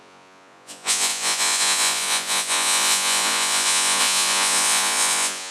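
MIG welding arc crackling as a bolt is welded onto a steel I-beam. It strikes about a second in with a sputter of sharp pops, settles into a steady dense crackle, and stops about five and a half seconds in, followed by a few short pops.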